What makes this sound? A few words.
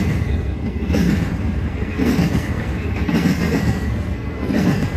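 freight train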